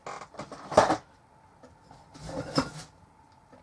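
Rummaging and handling household items, likely soup containers: a few short rattles, a sharp knock about a second in, then a longer rustling scrape near three seconds.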